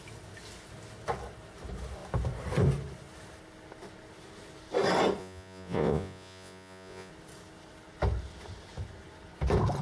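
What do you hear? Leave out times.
Two sharp knocks.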